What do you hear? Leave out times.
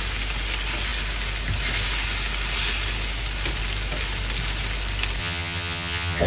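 Chicken pieces sizzling steadily on a hot, smoking ridged grill pan as they are turned over, with a few light clicks against the pan.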